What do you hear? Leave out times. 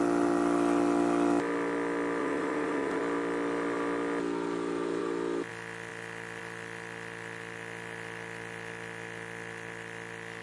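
Yong Heng 4500 psi PCP air compressor switched on and running steadily, a constant mechanical hum with several fixed tones, as it pumps air into an empty high-pressure tank.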